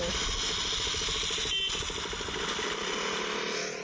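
Single-cylinder engine of a KTM RC sport bike idling steadily with an even pulse.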